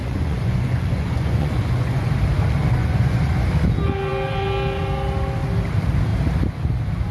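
Train horn sounding one long blast of several notes together, starting about three and a half seconds in and lasting nearly two seconds: the warning of a train approaching the level crossing. It sounds over a steady low rumble.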